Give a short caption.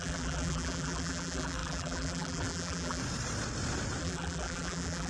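Container freight train passing close by, hauled by a CC 206 diesel-electric locomotive.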